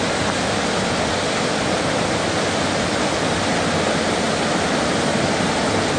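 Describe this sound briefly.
Mountain creek rushing steadily beneath a footbridge.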